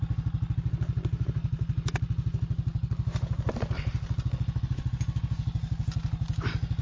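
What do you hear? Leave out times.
ATV engine idling steadily, with a few scattered knocks and clatters from handling gear.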